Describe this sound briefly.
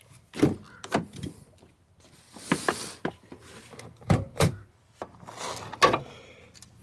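A GMC Sierra pickup's door and hood being opened: a series of sharp latch clicks and clunks.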